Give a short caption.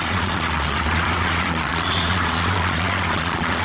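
Wind buffeting the microphone outdoors.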